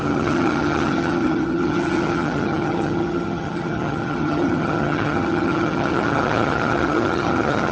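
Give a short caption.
Fishing longliner's engine and deck machinery running with a steady, loud drone and a constant hum while the longline is being shot.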